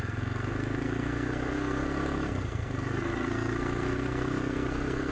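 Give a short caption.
AJP PR7's single-cylinder motorcycle engine pulling away.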